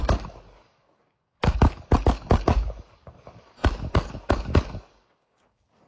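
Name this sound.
handgun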